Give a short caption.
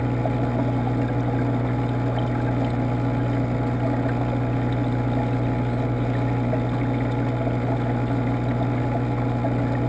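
Steady low hum of a saltwater aquarium's water pump, with a constant wash of water noise, picked up by a camera submerged in the tank.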